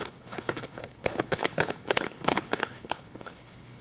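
Short, irregular plastic clicks and scrapes as the blade cap of a personal blender is twisted onto its filled cup, thickest in the middle of the stretch.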